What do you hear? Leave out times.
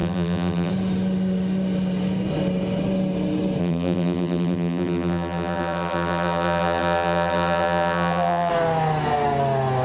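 John Deere self-propelled forage harvester running with a loud, steady machine whine.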